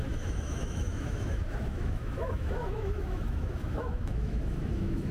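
Busy city street at night: a steady, heavy traffic rumble with passers-by, and a few short pitch-bending calls around the middle.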